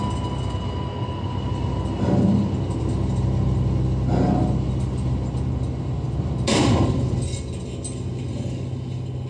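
Steady low drone of a propeller plane's engines heard from inside its cargo hold, with a couple of dull metal clanks and one sharp, loud crash about six and a half seconds in.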